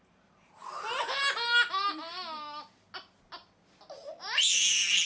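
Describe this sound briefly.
Baby laughing in four long, pulsing bouts, with short squeals in between.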